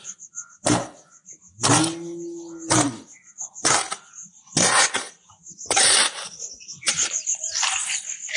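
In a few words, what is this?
digging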